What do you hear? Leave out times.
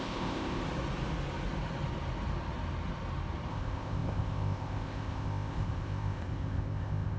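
Steady highway driving noise heard from inside a moving car with a New Flyer C40LF transit bus running alongside.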